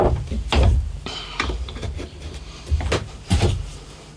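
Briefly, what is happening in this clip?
Flat hand file rasping back and forth across the metal housing of a vintage Kluson-style guitar tuner held in a vise.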